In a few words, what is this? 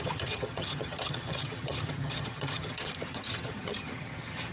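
ratchet wrench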